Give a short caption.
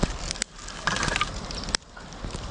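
Wood campfire burning in a steel fire ring, crackling with frequent sharp pops and snaps.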